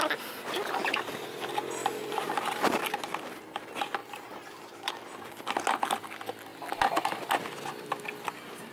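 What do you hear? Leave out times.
Hard moulded plastic table parts knocking, clicking and clattering as the legs and frame are handled and pushed together.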